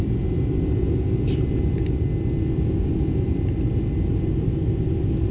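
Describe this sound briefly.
Boeing 747 Combi's General Electric turbofans at climb power after takeoff, heard inside the cabin beside the wing: a steady, loud, low rumble with a few steady hums in it.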